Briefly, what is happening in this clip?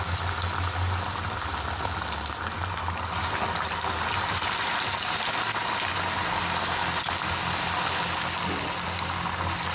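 Breaded chicken pieces deep-frying in a pot of hot oil: a steady bubbling sizzle with fine crackles. A few sharp knocks cut through it.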